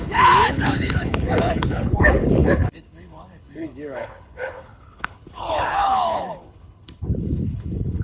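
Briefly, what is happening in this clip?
Wind buffeting the microphone in long gusts, broken by a few sharp cracks of a plastic wiffle ball bat hitting the ball. Scattered high calls and shouts from players come through in the quieter middle stretch.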